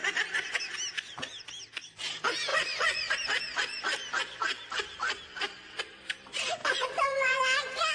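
High-pitched laughter in a fast run of short giggling bursts, with one longer held note near the end.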